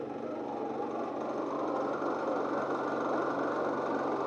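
Walk-behind rice reaper (4GL120) with its small engine running steadily under a dense, rapid mechanical rattle, growing a little louder about one and a half seconds in.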